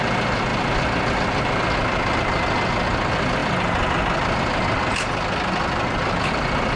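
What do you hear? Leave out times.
Heavy equipment engine running steadily under load as the telescoping boom sections are pulled apart, with a handful of sharp metallic knocks.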